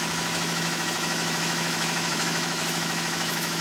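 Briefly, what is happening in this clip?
Engine of a portable drum concrete mixer running steadily, a constant even hum, with a few faint knocks now and then.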